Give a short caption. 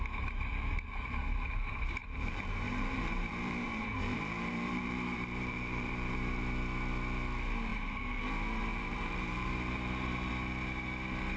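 Rotax-engined Yamaha Rhino race UTV running hard at racing speed, heard on board in the open cockpit.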